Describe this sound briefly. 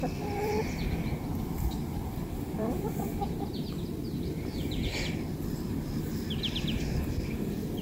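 Chickens clucking faintly as they forage, with a few scattered short calls.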